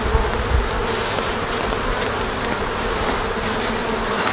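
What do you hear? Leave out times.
Swarm of honey bees buzzing steadily around an open hive as a frame covered in bees is lifted out.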